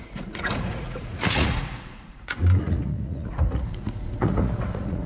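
Metal gate of a vintage elevator car being worked by hand: rattling, a loud clatter about one and a half seconds in and a clunk about a second later, followed by a low rumble.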